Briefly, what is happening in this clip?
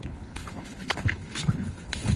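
Footsteps on asphalt at a slow walking pace: a string of light scuffs and clicks from shoes on the pavement.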